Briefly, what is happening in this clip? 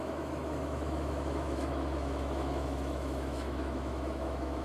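Diesel engine of a rock-loaded Hino 500 dump truck pulling up a steep grade.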